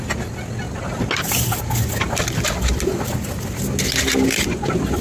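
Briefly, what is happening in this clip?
Brushes scrubbing and scraping a grimy Suzuki Swift throttle body over a metal pan, with scattered sharp clicks and knocks of the part and tools against the pan. Birds are calling in the background.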